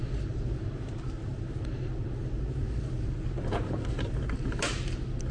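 Steady low mechanical hum of running machinery, with a few small clicks and one sharper click about four and a half seconds in as a plastic spray wand and its hose are handled.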